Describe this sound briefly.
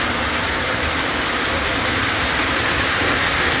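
Postwar Lionel O gauge train with Pullmore motors running on three-rail track.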